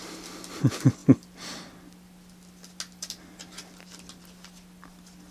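The pop-up card of a children's picture book being folded flat by hand: paper and card rustling, with three quick thumps about half a second in and faint paper clicks later. A steady low hum runs underneath.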